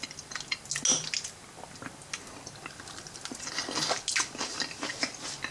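A person chewing a mouthful of warm barbecue sauerkraut: soft, wet chewing with many small clicks, and one sharp click about half a second in.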